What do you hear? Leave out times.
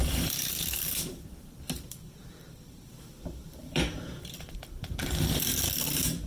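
Circular sock knitting machine cranked through short heel passes. Each pass starts with a sharp click.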